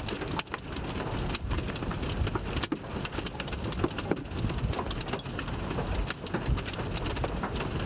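Steady rain with many sharp taps of drops striking close to the microphone, over a low rumble.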